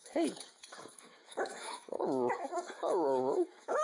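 Pet dog whining in several long, wavering, high cries in an excited greeting, with a person's short "hey" at the start.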